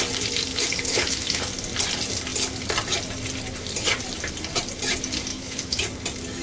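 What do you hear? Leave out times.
Cumin seeds, dried red chillies and bay leaves sizzling and crackling in hot mustard oil in a metal kadai, with a metal spatula scraping and tapping the pan as they are stirred.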